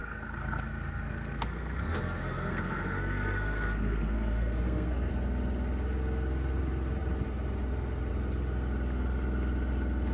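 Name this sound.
car engine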